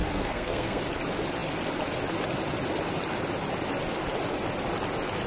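River water flowing over rocks: a steady, even rush of water.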